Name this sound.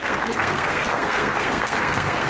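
audience applause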